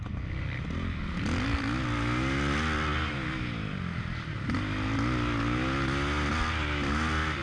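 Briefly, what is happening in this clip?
Racing ATV's engine heard from on board, revving up and falling back again and again as the quad is throttled and shifted along a rough trail.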